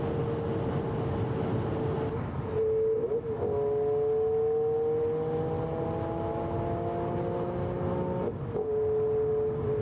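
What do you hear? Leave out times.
Car engine pulling hard under acceleration with tyre and road noise, heard from inside a car's cabin.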